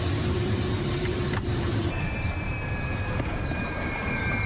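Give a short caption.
Ka-52 attack helicopter's engines and rotors heard from inside the cockpit: a steady low drone.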